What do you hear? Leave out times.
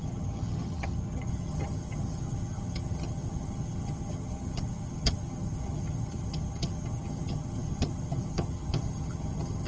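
Scattered light clicks and ticks from hands working a hose connection on a Vacuflush vacuum tank, over a steady low hum.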